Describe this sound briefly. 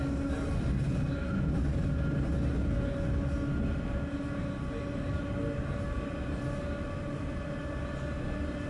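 Electric motors of a 'Red Rattler' heritage single-deck electric train whining as it runs, the whine rising slowly in pitch as the train gathers speed, over a steady rumble of wheels on the track.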